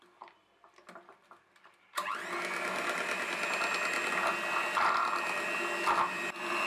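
Electric hand mixer switched on about one and a half seconds in, then running steadily as its twin beaters whip butter and powdered sugar into buttercream frosting.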